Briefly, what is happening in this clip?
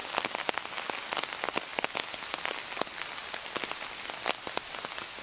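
Steady rain falling, with many sharp, close drop hits spattering throughout.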